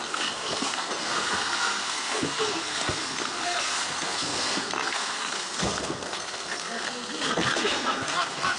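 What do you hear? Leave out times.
Ice hockey play on an outdoor rink: skate blades scraping the ice and short knocks of sticks and puck.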